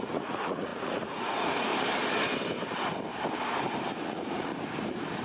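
Diesel-hauled freight train of tank wagons running: a steady, dense rushing and rumbling noise.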